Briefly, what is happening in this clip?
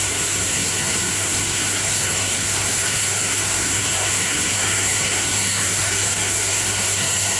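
Bosch WAE20462TR front-loading washing machine in its final spin: a steady low hum with a faint whine that slowly rises in pitch, growing slightly louder as the drum speeds up.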